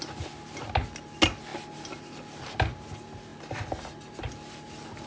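Wooden rolling pin rolling out bread dough on a wooden board, with a few irregular knocks as the pin and hands bump the board, the loudest about a second in.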